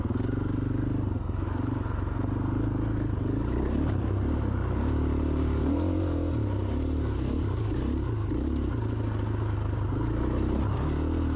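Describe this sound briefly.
Husqvarna FE501's single-cylinder four-stroke engine running as the bike is ridden, its pitch rising and falling again and again with the throttle, with some clatter over it.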